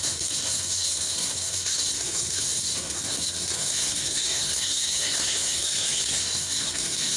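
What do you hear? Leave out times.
Stick welding arc on steel plate crackling and sizzling steadily, growing a little louder as the bead runs, over a steady low hum. A couple of brief clicks.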